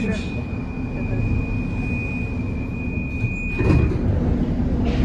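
Metro train stopped at a station: a steady low rumble and a thin high tone that cuts off about three and a half seconds in. At that point a short burst of noise comes as the car's sliding doors open, and passengers step out onto the platform.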